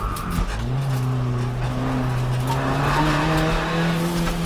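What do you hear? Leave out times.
Seat Ibiza TDI rally car's turbodiesel engine driven hard, heard from inside the cabin.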